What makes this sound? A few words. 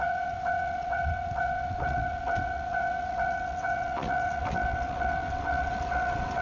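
level crossing bell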